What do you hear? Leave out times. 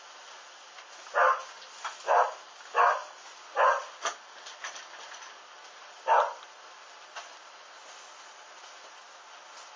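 A dog barking repeatedly, in irregular runs of one to five short barks with pauses between.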